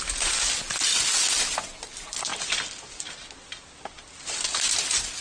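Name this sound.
footsteps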